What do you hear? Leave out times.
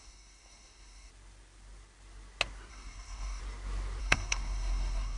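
Plastic buttons on an Opel CD70 Navi car radio clicking as they are pressed.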